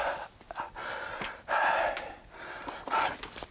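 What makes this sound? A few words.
breathing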